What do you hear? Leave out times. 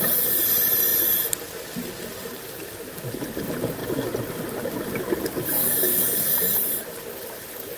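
Scuba diver breathing through a regulator underwater.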